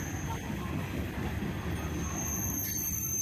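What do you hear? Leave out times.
Loaded coal train's hopper cars rolling past: a steady rumble of steel wheels on the rails.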